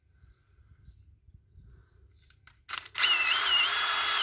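A couple of sharp clicks as the battery is snapped onto a DeWalt DCF887 brushless impact driver, then about three seconds in its motor starts running free under the trigger: a loud, steady high whine that dips in pitch at irregular moments a few times a second. This is the intermittent purr of a worn driver that loses power at full trigger, which the owner says usually means the brushless motor and switch assembly needs replacing.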